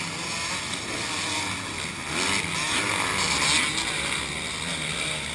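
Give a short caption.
Motocross bikes racing around the dirt track at a distance, engines revving and droning.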